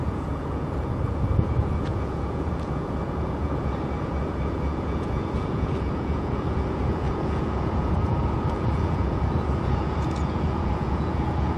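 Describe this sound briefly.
Freight train rolling past, its cars making a steady low rumble that grows slightly louder.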